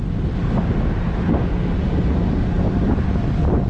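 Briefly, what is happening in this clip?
Wind buffeting the microphone of a camera on a moving car, in gusts over a steady rumble of road noise.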